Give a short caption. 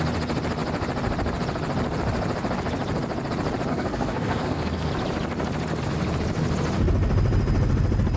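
Helicopter in flight heard from inside an open-sided cabin: a steady loud rotor and engine drone mixed with rushing wind.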